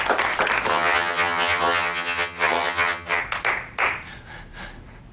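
A room full of people applauding, the clapping thinning out and dying away about four seconds in.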